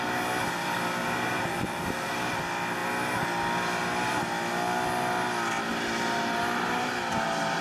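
Supercharged Toyota GR86's 2.4-litre flat-four engine held at high revs through a drift, steady with a slight waver in pitch, with the rear tyres spinning. A short sharp crack about one and a half seconds in.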